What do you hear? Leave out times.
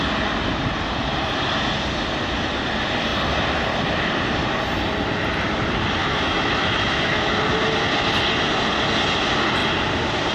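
General Electric GE90-115B turbofans of a Boeing 777-300ER running at low taxi thrust: a steady jet noise with a faint, even high whine over a low rumble.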